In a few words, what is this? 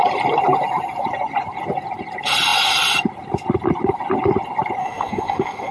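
scuba regulator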